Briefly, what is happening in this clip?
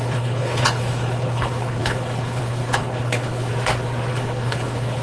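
A steady low hum of a kitchen machine runs throughout.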